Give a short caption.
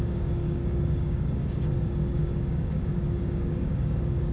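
Cabin noise inside an Airbus A320 on the ground, with its engines running.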